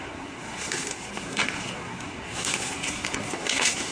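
Paper and plastic packaging rustling and crinkling as it is handled, in scattered short crackles with the loudest pair near the end.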